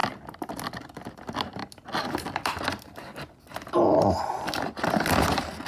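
Clear plastic toy packaging crinkling and crackling as it is cut with scissors and handled, with irregular sharp crackles and a louder stretch of crumpling near the end.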